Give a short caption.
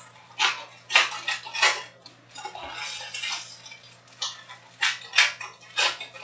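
Topps Chrome trading-card packs being torn open and the cards handled: the foil wrappers crinkle in short bursts, and the stiff cards click and snap as they are flipped through and laid onto stacks. A steady low hum runs underneath.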